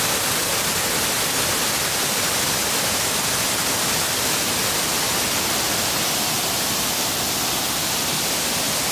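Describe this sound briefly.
Waterfall and mountain stream: a steady rush of white water pouring over and between boulders.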